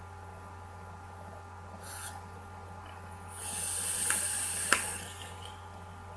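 Drag on a Twisted Messes rebuildable dripping atomizer fired by a mechanical mod: a hiss of air drawn through the atomizer with the coil firing, lasting about two seconds and starting nearly four seconds in, with two sharp clicks, the louder one near its end. A brief hiss comes about two seconds in.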